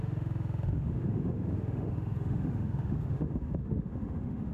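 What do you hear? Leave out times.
Motorbike engine running as it is ridden over a rough dirt track, with scattered knocks and rattles.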